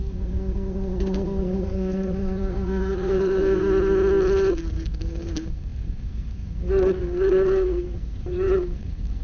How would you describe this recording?
Open bees nest ... bees nest had been opened ... by a badger ..? the nest chamber was some 15cm down ... placed my parabolic at the edge of the hole and kept as far back as the cable would allow ..! no idea of the bee species ... medium size bumble bees with a white rump ... obviously not the solitary type ... background noise ...